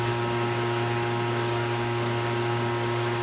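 Steady electrical hum with a few faint steady tones and nothing else: the mains-hum room tone of the recording.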